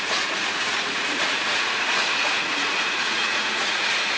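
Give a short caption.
Gravel-laden freight train of open-top gondola wagons rolling past close by: steady heavy rumble and clatter of wheels over the rail joints.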